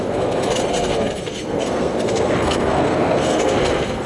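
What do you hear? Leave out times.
Mountain bike ridden fast down an enduro trail: a rushing noise of wind and tyres that swells and fades with speed.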